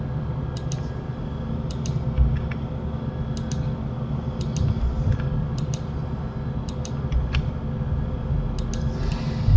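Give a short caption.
Computer mouse and keyboard clicks, scattered irregularly and often in quick pairs, over a steady background hum.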